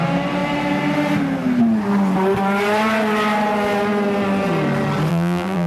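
Four-cylinder front-wheel-drive dirt-track race cars' engines revving around the oval. The main engine note drops about two seconds in, holds steady, then dips and climbs again near the end.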